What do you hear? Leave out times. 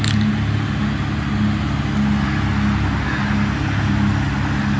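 Steady low motor hum that holds one pitch throughout, with a fainter hiss above it and a few light clicks.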